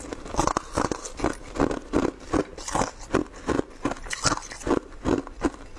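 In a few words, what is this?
ice chewing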